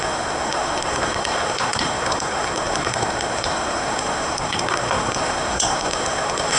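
Small wood fire crackling, with scattered sharp pops and clicks. Beer is poured from a glass bottle into a cup, with a short hiss near the end.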